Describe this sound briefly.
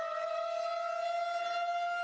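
Federal Signal 2001-SRN rotating electromechanical outdoor warning siren sounding a steady tone.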